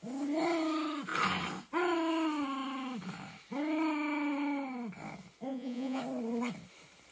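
Pomeranian growling in protest at having its paws wiped with a towel: four long, drawn-out vocal growls, each rising and falling in pitch.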